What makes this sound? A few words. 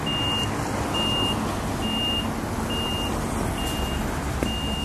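reversing alarm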